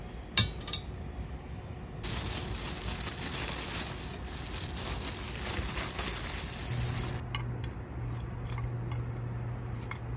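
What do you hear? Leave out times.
Tableware clinking: one sharp ringing clink.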